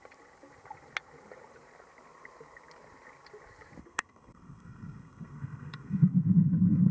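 Underwater sound: faint steady hiss and a few sharp clicks, then, from about five and a half seconds in, a loud low bubbling rumble of scuba exhalation bubbles from a diver's regulator close by.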